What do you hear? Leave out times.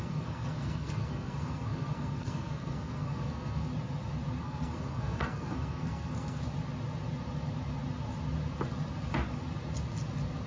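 A kitchen knife slicing a rolled puff-pastry log into pinwheels over a steady low hum.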